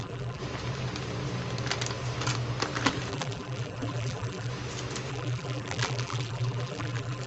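Clear plastic packaging crinkling and crackling under hands as it is pressed, smoothed and lifted, with scattered sharp ticks and taps, over a steady low hum.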